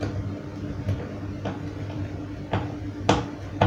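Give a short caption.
Scattered clicks and knocks of hard plastic as the grey plastic motor head of a Morgan 3-in-1 vacuum cleaner is handled and turned over.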